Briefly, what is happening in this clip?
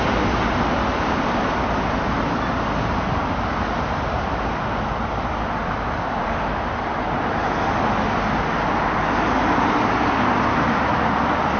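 Jet airliner passing low overhead on final approach to land.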